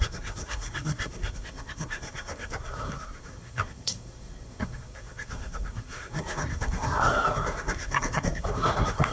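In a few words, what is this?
drawing tool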